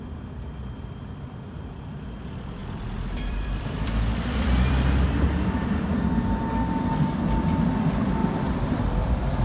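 Tatra T3 tram running along street tracks: a low rumble that builds from about three and a half seconds in, with a steady whine from the running gear through the second half.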